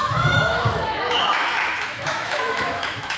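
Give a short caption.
Floorball players calling and shouting to each other, echoing in a large sports hall, with repeated sharp clacks of sticks striking the plastic ball and each other.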